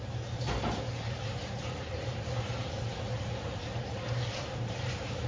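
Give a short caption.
Steady low hum and rumble of pots cooking on the stove: a large pot of pasta water and a pan of tomato meat sauce simmering.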